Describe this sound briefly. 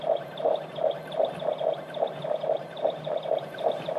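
BotFactory Squink PCB printer running a print job, its inkjet printhead carriage moving over the board.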